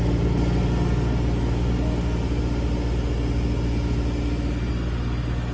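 Tractor engine running steadily under load as it tows a pickup truck out of mud. Near the end a short high tone sounds for about a second, dipping slightly in pitch.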